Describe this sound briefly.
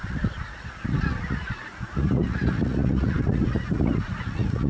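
A large flock of wild geese honking in flight, a continuous chorus of overlapping calls.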